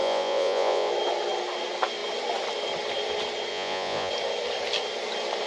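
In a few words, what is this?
pool pump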